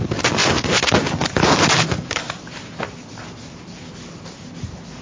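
Felt chalkboard eraser rubbing across a chalkboard in rapid back-and-forth strokes, stopping a little over two seconds in. A single light knock follows about a second later.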